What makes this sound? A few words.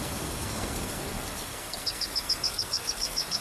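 rain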